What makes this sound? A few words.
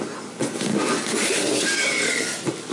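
ball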